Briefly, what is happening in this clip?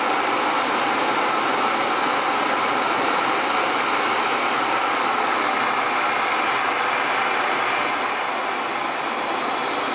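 Small turbocharger-based jet engine running: a steady loud rush of exhaust and air with a faint whine.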